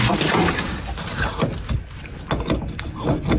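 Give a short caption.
Scattered light clicks and knocks of hands working the cap off a race car's fuel cell.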